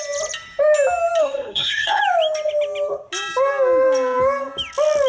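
A dog howling at an alarm clock: a string of drawn-out howls, each falling in pitch, about one a second. The alarm's tune plays underneath.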